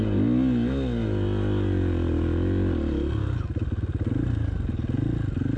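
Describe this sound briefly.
Enduro motorcycle engine running off-road, its revs rising and falling as the throttle is worked.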